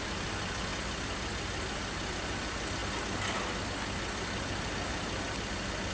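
Steady road traffic noise with vehicle engines idling and running, and a brief click about three seconds in.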